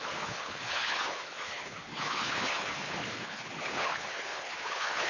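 Small waves lapping and water sloshing in calm shallow sea water: a soft hiss that swells and fades every second or so.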